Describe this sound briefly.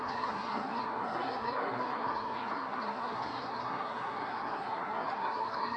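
Boeing 777-200LR airliner's twin GE90 jet engines heard from the ground on approach: a steady distant rumbling hiss that fades slowly as the aircraft flies away. Small birds chirp throughout.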